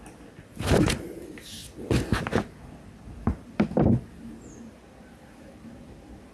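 A handful of short, faint taps and knocks of a stylus and hand on a tablet screen: one about a second in, a quick cluster around two seconds, and two more near four seconds, then quiet room tone.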